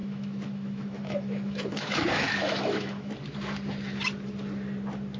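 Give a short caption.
A released catfish hitting the water and splashing.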